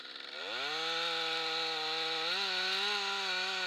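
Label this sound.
chainsaw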